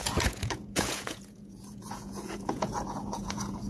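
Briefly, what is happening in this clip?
Hands scraping and wiping peanut butter off an egg over a bowl, with knocks and rubbing from the phone being handled close to the microphone.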